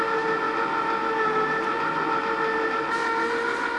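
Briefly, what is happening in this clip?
Compressor ice cream maker running as it churns and freezes the mix: a steady, even hum made of several fixed tones.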